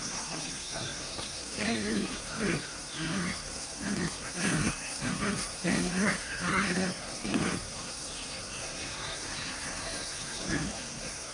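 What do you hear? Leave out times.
Dogs giving short, repeated vocal sounds in clusters, with pauses between them, while a puppy and an adult dog play-fight.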